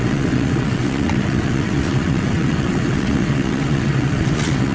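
Steady low vehicle rumble heard inside a car cabin, with a few faint short clicks.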